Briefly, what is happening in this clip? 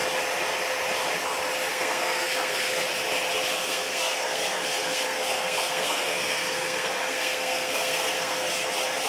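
2B 18-litre wet and dry shop vacuum running steadily, its hose nozzle sucking dust out of an angle grinder, with one steady tone over the rush of air.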